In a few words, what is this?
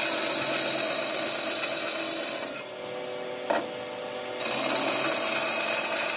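power tool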